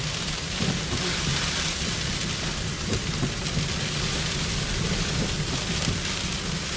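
Rain and wet-road noise inside a moving car's cabin: a steady low rumble from the road and engine under the hiss of tyres on wet pavement and rain striking the windshield and roof.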